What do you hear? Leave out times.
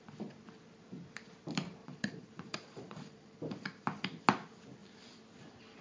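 Squeegee pushed hard across a wet film screen protector on a tablet screen, working out stubborn air bubbles.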